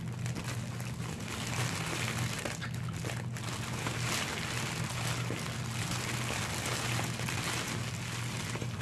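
Cellophane gift-basket bag crinkling and crackling as it is gathered at the top and squeezed to push the air out, over a steady low hum.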